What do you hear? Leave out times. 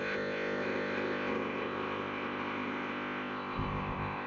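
Vidia BL-001 vacuum blender's built-in vacuum pump running with a steady hum, drawing the air out of the sealed jar.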